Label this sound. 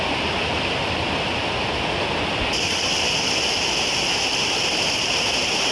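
stream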